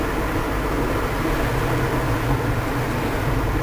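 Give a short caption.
Steady road and engine noise inside a moving car's cabin.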